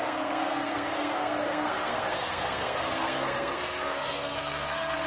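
Several Baby Grand stock car engines running at once as the field laps an oval track, a steady, loud mix of engine tones.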